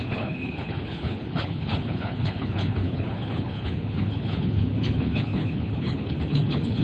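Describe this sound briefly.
A string of railway oil tank wagons rolling past close by.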